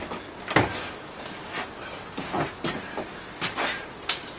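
Soft knocks and rustles of arms meeting and clothing moving as two people spar with open hands, roughly one a second, over a low steady hiss.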